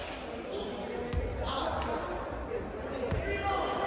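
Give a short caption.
Volleyball bouncing and being struck, short sharp knocks on a hardwood gym floor, among players' indistinct chatter, all echoing in a large gymnasium.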